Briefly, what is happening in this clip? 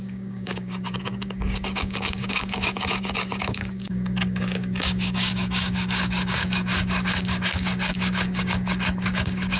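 A metal pry tool scraping and prying at adhesive inside an opened iPad, in quick, scratchy strokes with small clicks. A steady low hum runs underneath.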